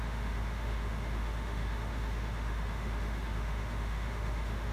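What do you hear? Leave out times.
Mack R600 truck's diesel engine idling steadily, a strong even low rumble heard from inside the cab.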